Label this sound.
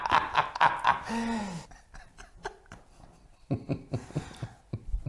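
laughter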